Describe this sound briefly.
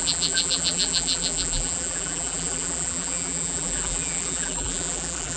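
Rainforest insects: a steady high-pitched drone.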